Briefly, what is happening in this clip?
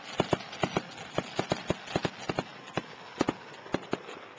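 Fireworks going off in a rapid, irregular barrage.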